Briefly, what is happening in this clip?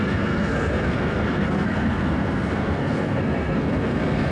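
BNSF freight locomotive's air horn sounding a chord in the grade-crossing pattern: several long blasts, a short one, and a final long one.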